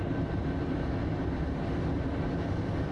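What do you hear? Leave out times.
Passenger train running steadily, heard from inside the carriage: a continuous rumble of wheels on rail with a steady drone.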